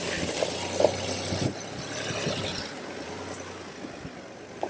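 Land Rover Discovery crawling slowly over a stony track: a faint low engine hum that fades away partway through, under a hiss of tyres on loose stones and a few small knocks.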